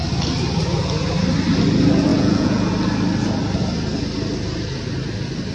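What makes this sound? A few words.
vehicle engine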